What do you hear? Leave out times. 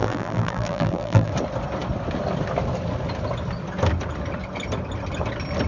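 EZGO Workhorse E1600 electric utility cart driving over a gravel track, with a steady faint motor whine under the tyre and chassis noise.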